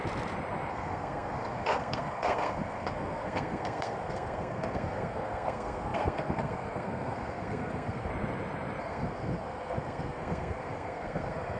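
Jet aircraft engines running at a steady, distant rumble, with a few sharp clicks about one and a half and three and a half seconds in.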